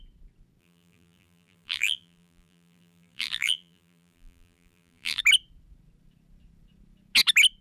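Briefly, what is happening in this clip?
Sooty-headed bulbul (kutilang) calling over and over.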